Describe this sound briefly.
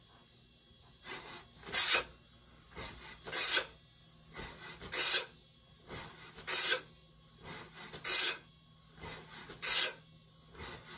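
Sharp hissing breaths in time with two-handed kettlebell swings.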